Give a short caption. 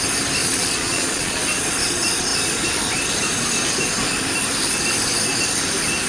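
Steady chorus of insects.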